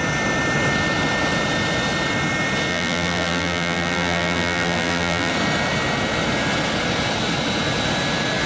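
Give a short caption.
McDonnell Douglas MD-87 air tanker's twin rear-mounted Pratt & Whitney JT8D turbofans running at taxi power: a steady jet roar with high turbine whines.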